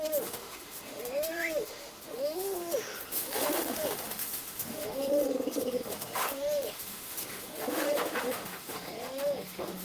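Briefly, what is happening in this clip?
Domestic pigeons cooing over and over, each coo a short call that rises and falls in pitch.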